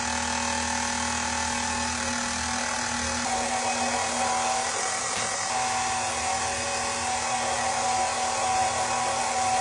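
KitchenAid Artisan stand mixer motor running steadily with a constant whine, driving a pasta roller attachment as a sheet of fresh egg-pasta dough is fed through the rollers.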